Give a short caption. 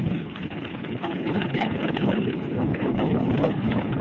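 Mountain bike rattling hard over a rough, rocky singletrack: tyres on loose stones and the bike's parts knocking in a dense, irregular clatter.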